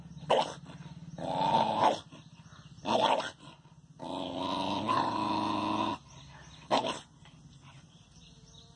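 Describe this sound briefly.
A dog growling and barking in a run of loud outbursts.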